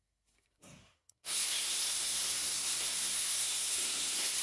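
A few faint clicks, then a loud, steady spraying hiss that starts suddenly about one and a half seconds in and lasts about three and a half seconds.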